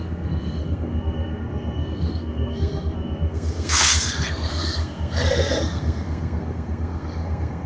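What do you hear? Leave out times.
Diesel locomotive of a stopped Metrolink commuter train idling: a low, steady, regularly pulsing rumble. A couple of short hisses stand out over it.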